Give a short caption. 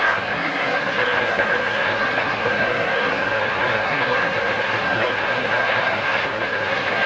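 Southern Pacific freight train's diesel locomotives running at track speed, heard from a car pacing alongside, mixed with the car's steady road and wind noise and a steady high whine.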